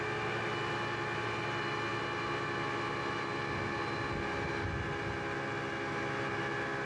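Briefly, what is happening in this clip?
Speedboat engine running steadily under way, heard from inside the boat's cabin.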